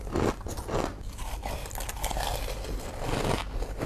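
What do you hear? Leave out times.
Soft frost ice being bitten and chewed: a continuous run of crisp crunches and crackles, with louder bites now and then.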